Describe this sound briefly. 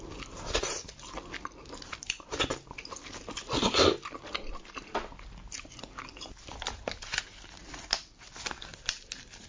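Close-miked eating: wet chewing and mouth smacks on king crab meat and saucy rice cakes, in irregular sharp clicks, with handling noise as gloved fingers pull crab meat apart.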